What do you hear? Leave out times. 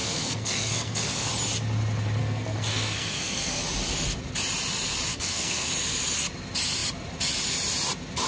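Air-fed paint spray gun hissing as it sprays paint onto a motorcycle alloy wheel, cutting off briefly and restarting many times as the trigger is released and pulled again.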